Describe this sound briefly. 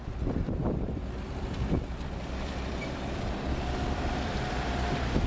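Steady engine and road noise of a moving car, heard from inside its cabin.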